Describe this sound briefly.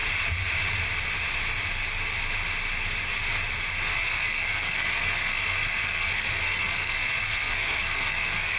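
Steady wind and road noise of a car driving at speed, picked up by a camera on the car's hood: a low rumble under a constant hiss.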